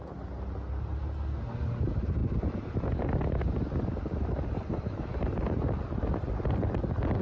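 Can-Am Maverick X3 side-by-side driving on a dirt road: engine running under heavy wind buffeting on the microphone. It gets louder about two seconds in, with a busy patter of gravel and chassis rattles from about three seconds in.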